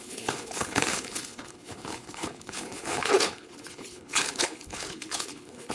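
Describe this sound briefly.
Cellophane shrink-wrap on a trading card box crinkling and tearing as it is pulled off by hand, in irregular crackling bursts.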